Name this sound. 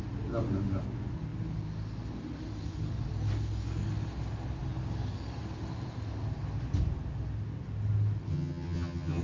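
hum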